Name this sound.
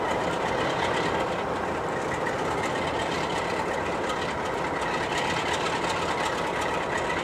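diesel locomotive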